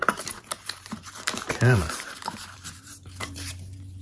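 Crumpled white packing paper rustling and crinkling in a cardboard box as it is pulled out by hand, in a run of small irregular crackles.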